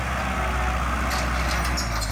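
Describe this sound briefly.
Kubota compact tractor's diesel engine running under a working load, revving up and settling back several times as the tractor maneuvers.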